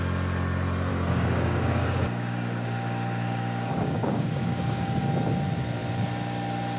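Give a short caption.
Riding lawn mower engine running steadily under load.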